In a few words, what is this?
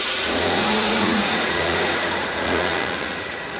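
scooter engine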